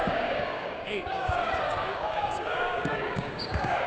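Dodgeballs bouncing and striking on a hardwood gym floor: a scattering of separate knocks at irregular intervals under the faint hubbub of players across the court.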